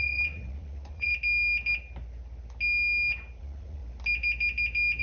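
Multimeter continuity beeper sounding as the probes are put across fuses. There are three steady high beeps of about half a second each, then a quick stuttering run of short beeps near the end. Each beep shows continuity, a sign that the fuse is intact.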